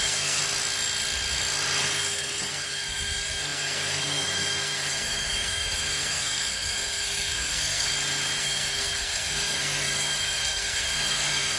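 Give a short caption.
An electric drill running at steady speed, driving an abrasive sanding disc across a steel motorcycle brake rotor with a steady whine. The disc is grinding rust and glazing off the rotor face to resurface it.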